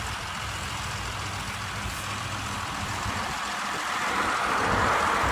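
John Deere combine harvester running steadily as it harvests, a low engine drone with a rushing hiss that grows louder from about three and a half seconds in.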